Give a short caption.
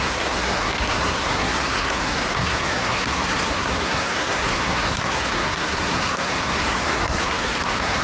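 Steady rain falling on dense rainforest foliage, an even unbroken hiss.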